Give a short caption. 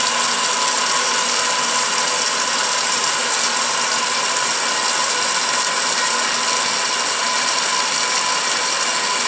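1968 Kenmore top-loading washing machine filling: a steady hiss of water running into the tub, with a steady hum under it.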